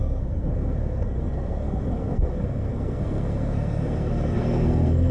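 Motorcycle engine running at low speed through a curve, with a steady low rumble on the helmet-mounted microphone. A single brief knock comes about two seconds in, and the engine grows louder near the end.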